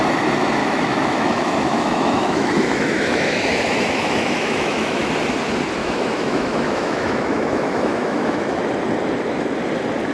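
Shallow mountain river rushing steadily over stones.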